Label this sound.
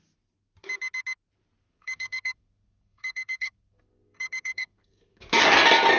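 alarm clock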